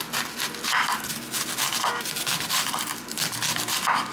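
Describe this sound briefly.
Kitchen knife slicing and dicing a peeled onion on a wooden cutting board.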